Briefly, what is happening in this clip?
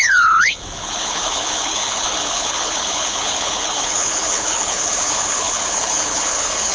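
Steady rush of river water pouring over a weir.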